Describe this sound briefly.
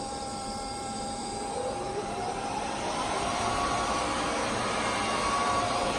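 Ocean dual-mitering bandsaw running with a steady mechanical hum and whine.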